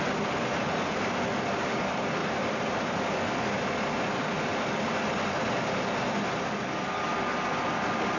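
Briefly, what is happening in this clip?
VDF deep hole boring machine running: a steady mechanical whir with a constant hum as the workpiece turns in the chuck.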